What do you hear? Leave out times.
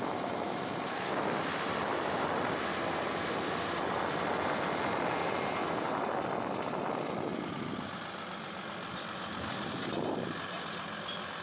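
Diesel engine and running noise of a Dennis Dart bus with an Alexander ALX200 body, heard from inside the saloon.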